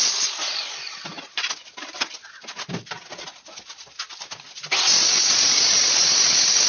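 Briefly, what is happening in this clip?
A wooden straightedge scraping and rasping over wet sand-cement plaster in quick, irregular strokes.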